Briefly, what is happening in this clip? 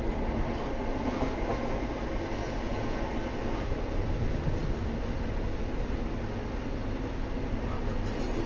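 High Speed Train running along the line.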